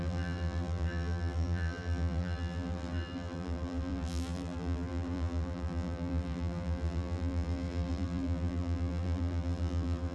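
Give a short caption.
VIA Rail GE P42DC diesel locomotive running in along the station track with its passenger train.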